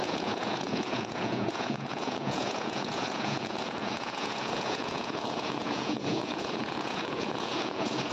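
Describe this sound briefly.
A long string of firecrackers going off in a dense, continuous rattle of rapid bangs, together with other fireworks.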